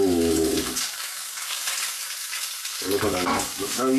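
Food sizzling steadily in a hot frying pan, a crackling hiss, with brief bits of a man's voice near the start and again about three seconds in.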